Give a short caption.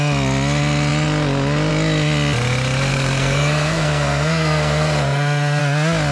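Gas chainsaw running at full throttle while cutting into the base of a large standing tree, its engine pitch wavering as it loads down in the cut.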